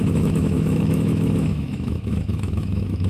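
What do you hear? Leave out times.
Motorcycle engines running as a group of motorcycles rides along, a loud steady low drone.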